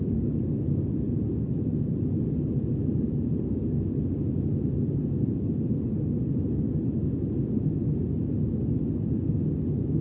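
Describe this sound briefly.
Steady low rumble of an airplane in flight, engine and airflow noise heard from inside the passenger cabin.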